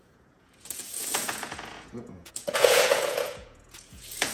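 Handfuls of loose brass cartridges clinking and jingling against each other as they are scooped from a box and dropped into a small cloth pouch, in three bursts: about a second in, near the three-second mark, and just before the end.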